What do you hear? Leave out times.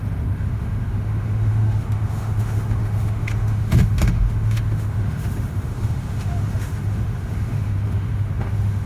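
A car's engine running at low speed, heard from inside the cabin as a steady low hum while the car creeps forward and stops.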